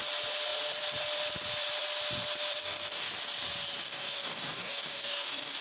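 A motor-driven tool running steadily: a constant hum over an even hiss.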